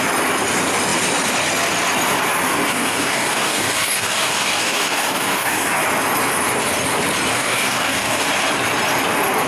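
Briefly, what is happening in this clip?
Freight train of ECCO Box container wagons rolling past close by: the loud, steady noise of wagon wheels running over the rails.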